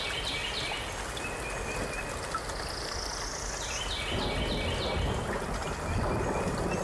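A bird chirping in quick runs of short, falling notes, once at the start and again about four seconds in, with a thin rising whistle in between, over a steady low rumble.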